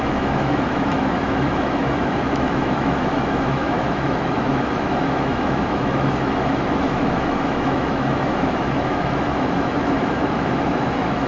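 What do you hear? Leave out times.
Steady drone of a Pilatus PC-12's single Pratt & Whitney PT6A turboprop and propeller at low ground power, heard inside the cabin, with a thin, faint high whine over it.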